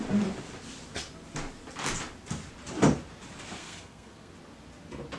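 Handling and movement noises of a person moving about: a sharp click at the very start, then scattered knocks and rustles, with one louder thump about three seconds in.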